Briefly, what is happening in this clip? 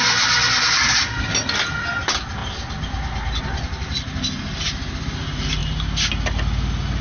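Metal clicks and clinks from hand work on a Toyota 5L diesel distributor injection pump held in a steel bench vise.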